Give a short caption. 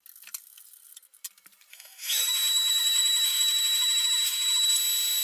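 Table saw running with a steady high whine while a thin plywood strip is fed through it crosswise with the miter gauge.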